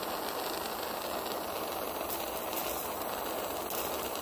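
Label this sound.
gas torch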